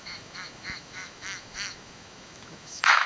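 A duck call sounding a fast series of about seven quacks, followed about three seconds in by a single loud gunshot that rings out and dies away, the loudest sound here.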